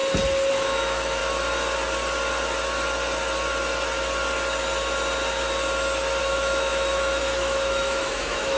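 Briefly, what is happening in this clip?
Bissell CrossWave Pet Pro wet-dry vacuum and mop running steadily on a hard floor: a constant motor whine over the hiss of suction.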